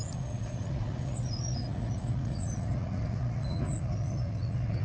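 A motor vehicle's engine running with a steady low drone, with thin high squeals and chirps over it.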